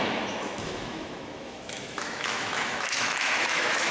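Spectators applauding in a sports hall. The noise fades over the first two seconds, then the clapping swells again about two seconds in and keeps building.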